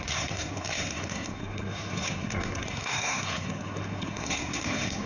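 Scissors snipping open a plastic instant-noodle packet: a few short snips and crinkles of the plastic, over a steady low hum.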